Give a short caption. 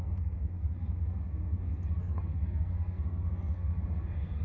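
EMD SD40-2 and GP15-1 diesel locomotives approaching, their low engine rumble steady and growing louder.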